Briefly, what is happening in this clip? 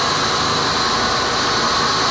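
Large band sawmill blade cutting through a teak log: a loud, steady whine with a rasping hiss.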